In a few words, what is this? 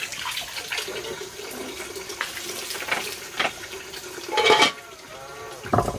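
running water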